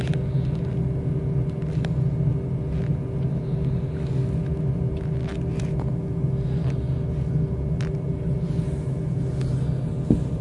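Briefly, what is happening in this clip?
Inside a moving Thalys high-speed train.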